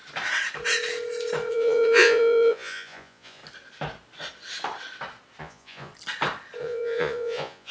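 Telephone ringback tone from a smartphone on speakerphone: the call is ringing at the other end. It is a steady two-second burr, then a four-second pause, then a second burr that stops after under a second.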